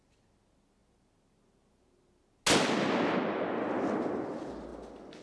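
A single hunting-rifle shot about two and a half seconds in, fired at a doe, its report echoing and rolling away through the woods for about three seconds.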